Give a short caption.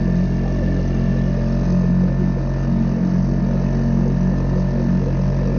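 Steady drone of a small boat's motor as the kayak catamaran runs under way, with water rushing along the hulls.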